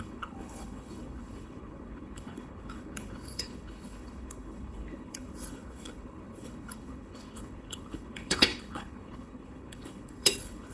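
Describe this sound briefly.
Close-miked eating of instant noodle soup: metal chopsticks and a spoon click and scrape against the bowl.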